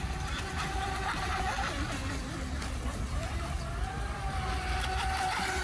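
Electric motor of a Delta Force Mini Storm RC speedboat (3400KV brushless, 11.1V pack) running at speed: a steady high-pitched whine over the hiss of the hull and spray on the water. The hiss swells briefly about a second in, and again, loudest, as the boat passes close near the end.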